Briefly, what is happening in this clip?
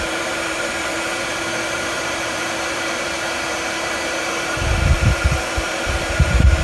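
Embossing heat tool blowing hot air steadily with a low hum, melting white embossing powder on cardstock as it is heated from the back of the card.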